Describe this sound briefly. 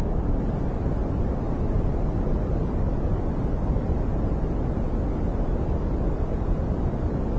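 Steady brown noise: an even, deep rushing hiss, strongest in the bass with little treble, unchanging throughout.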